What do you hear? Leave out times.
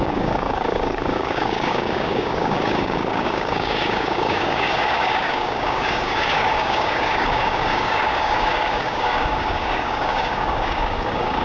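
Eurocopter EC135 P2+ helicopter hovering low just after lift-off, its twin Pratt & Whitney PW206B turboshaft engines and rotors running steadily, loud and close.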